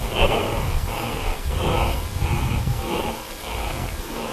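Heavy rhythmic breathing close to the microphone, soft rushing breaths about two a second.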